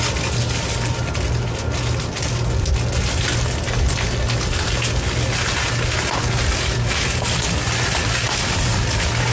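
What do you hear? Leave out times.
Telescoping aluminium flagpole sections being handled and extended: scattered light clicks and taps of metal tube.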